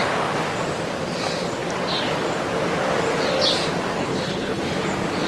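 Birds giving short, high chirps about once a second, the loudest about three and a half seconds in, over a steady rush of wind.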